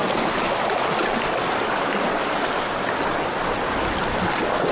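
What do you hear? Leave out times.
Small waves lapping and washing at the water's edge, a steady wash with a few gentle swells.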